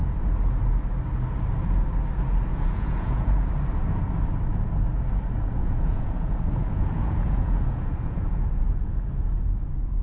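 Hyundai Creta SUV heard from inside the cabin while driving at city speed: a steady low rumble of road and tyre noise with the engine running.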